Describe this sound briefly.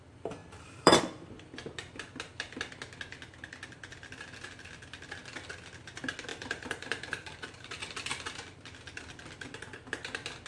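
Wire whisk beating egg yolks into a warm cream cheese batter in a bowl: a fast run of light clicks of the whisk against the bowl, broken by a few louder knocks and clinks.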